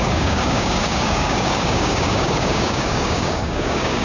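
Fast-flowing mountain stream rushing, a loud steady noise of running water.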